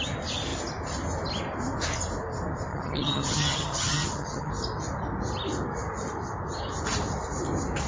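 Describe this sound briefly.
Small birds chirping on and off against a steady outdoor background, with a few louder bursts of rustling as the camera moves among guava leaves.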